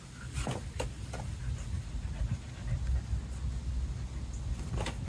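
Australian Shepherd dogs playing up close: panting and rustling close by, with a few short sharp sounds about a second in and again near the end.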